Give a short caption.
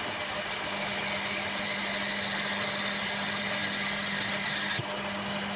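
Chester DB10 metal lathe running with a steady motor hum while a turning tool cuts a brass bar down in diameter.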